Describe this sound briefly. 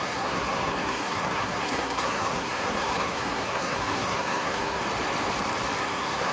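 Honda CB400 Super Four's inline-four engine running at a steady cruise, its pitch holding nearly constant, under heavy wind rush on the microphone.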